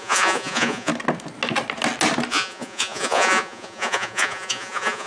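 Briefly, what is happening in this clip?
Thin white plastic packaging tray crackling and clicking as it is handled and flexed.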